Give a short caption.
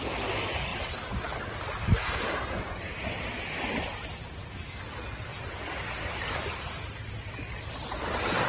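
Small waves lapping and washing up on a sandy beach, with wind buffeting the microphone.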